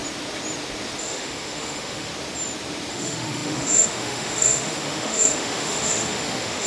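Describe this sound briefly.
Eurasian wren nestlings begging.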